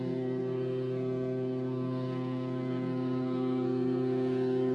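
Ship's horn of the passenger liner KM Tidar sounding one long, steady blast, a low blare of several tones together.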